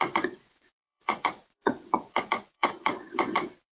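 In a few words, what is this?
computer clicks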